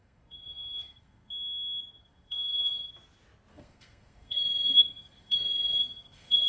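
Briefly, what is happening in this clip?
Smoke alarm beeping in the three-beep emergency pattern.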